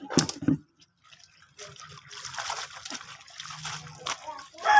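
Water from a garden hose trickling and splashing into a laundry basin while clothes are rinsed by hand, with a few splashy knocks in the first second. A loud, high-pitched call sounds near the end.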